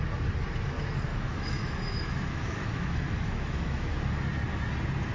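Steady low rumble of a bus's engine and road noise, heard from inside the moving bus.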